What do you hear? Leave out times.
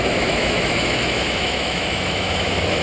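Vehicles in a procession driving past one after another.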